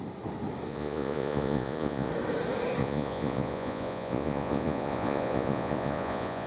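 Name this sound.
electric train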